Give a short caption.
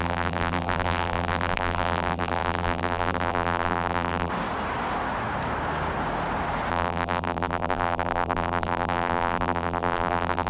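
Steady rumble of a slow freight train with its diesel locomotives moving through, mixed with city traffic noise; no horn or bell.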